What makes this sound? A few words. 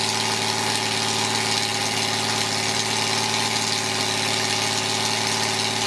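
car engine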